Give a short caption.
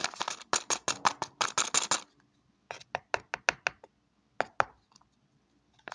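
Kinder Joy egg packaging peeled and torn open by hand: the foil lid pulled off the chocolate half and the seal torn from the toy capsule, crinkling and tearing in bursts.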